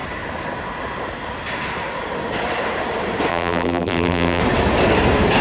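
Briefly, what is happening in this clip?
R160 subway train pulling into the station.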